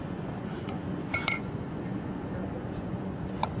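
Two short metallic clinks of paired kettlebells knocking together, the first about one and a half seconds in and a smaller one near the end, over steady background noise.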